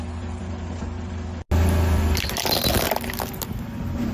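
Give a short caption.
A car tyre rolling over small plastic objects, crushing them in short bursts of cracking and crunching over the low hum of the car's engine.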